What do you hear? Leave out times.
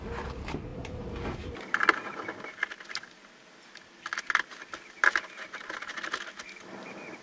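Scattered clicks, scrapes and plastic rattles of a screwdriver working the last fasteners out of a car's plastic undertray.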